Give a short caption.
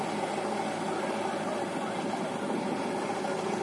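Diesel engines of a JCB backhoe loader and a John Deere tractor idling steadily.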